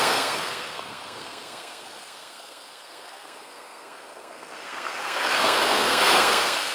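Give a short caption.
Small ocean waves breaking and washing up a sand beach.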